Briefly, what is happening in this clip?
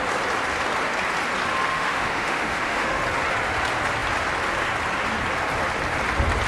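Large audience in a concert hall applauding steadily.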